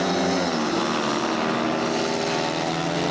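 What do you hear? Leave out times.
Speedway motorcycles racing, their single-cylinder methanol engines at high revs, the pitch rising and falling as the bikes accelerate and back off around the track.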